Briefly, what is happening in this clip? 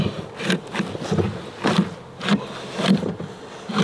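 The slide of a mud-fouled Glock 19 pistol being worked by hand to clear a spent case that failed to eject. It makes a string of uneven metallic clicks and knocks.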